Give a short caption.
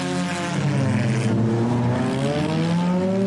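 Demolition derby cars' engines revving as the cars drive around a dirt arena. Several engine notes overlap and keep rising and falling with throttle.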